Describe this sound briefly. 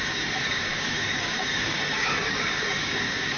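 Chicken pieces frying in oil under a glass lid, a steady sizzle.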